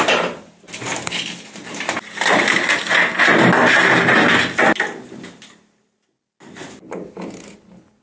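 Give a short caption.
Plastic housing parts of a Zanussi washing machine being taken apart by hand: clunks, rattles and scraping in separate bursts with silent gaps between them.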